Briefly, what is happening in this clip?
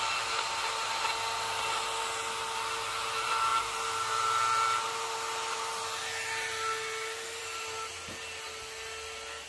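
A power carving tool runs and cuts into wood.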